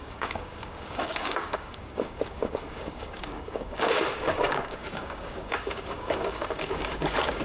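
Plastic intake manifold of a GM LTG 2.0 L four-cylinder being wrestled off the engine: irregular knocks, clicks and rattles of hard plastic against the engine, busiest about three and a half to four and a half seconds in.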